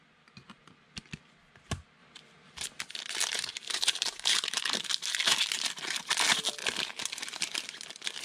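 Foil wrapper of a 2019 Panini Absolute football card pack crinkling and tearing as it is opened by hand, starting about three seconds in. Before that, a couple of light taps.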